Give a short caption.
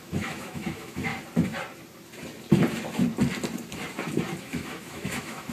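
A coonhound–Labrador mix dog panting and scuffling as it chases a laser dot, with quick irregular thuds of paws landing on carpet.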